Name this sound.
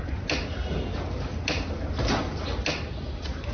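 cow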